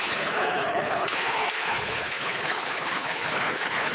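Ice hockey play in a rink: a sharp crack about a second in, like a stick striking the puck, over the scrape of skates on the ice and scattered voices.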